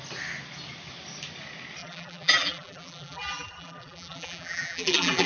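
A vehicle horn toots briefly about three seconds in, over a steady low hum. Two other short, louder sounds come about two and four and a half seconds in.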